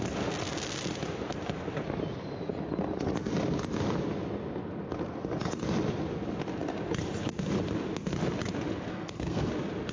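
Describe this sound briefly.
Many fireworks going off at once.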